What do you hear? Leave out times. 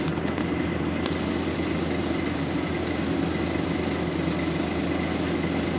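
PAZ-32053 bus engine running steadily under way, heard from inside the cabin as a constant low drone with a thin steady high whine above it.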